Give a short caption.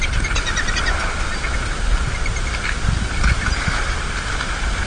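Low, steady rumble of wind and water washing over the microphone at the sea surface.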